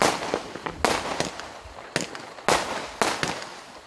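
Benwell "Black Hole" 25-shot firework cake firing, about eight sharp bangs at uneven spacing, roughly two a second, each trailing off briefly.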